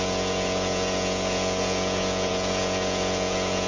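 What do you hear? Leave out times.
Two-stroke chainsaw running at high, steady revs while cutting into a block of wood.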